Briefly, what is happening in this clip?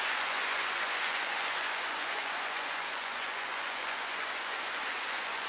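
Wind rustling through tree leaves.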